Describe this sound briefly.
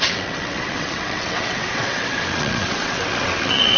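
Steady street traffic noise, with a few sharp clicks of a cleaver blade against a clay mortar dish as garlic and shallots are sliced into it.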